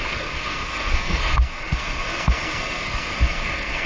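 Whitewater river rapids rushing steadily, with a few dull thumps on top, the loudest about one and a half seconds in.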